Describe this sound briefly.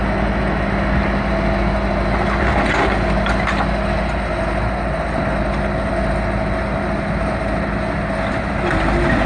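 Bobcat skid-steer loader running steadily as its grapple dumps demolition debris, with bursts of wood and metal clattering and crashing into a steel dumpster.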